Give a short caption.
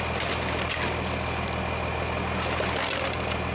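Scrap boards and wood debris clattering and knocking as they are pulled and fall from a raised dump bed, over the steady idle of the Oshkosh dump truck's Cummins 6BT diesel.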